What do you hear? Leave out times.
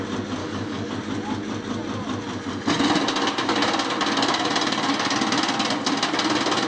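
Homemade two-knife drum wood chipper, driven by a 7.5 kW electric motor, chipping branches.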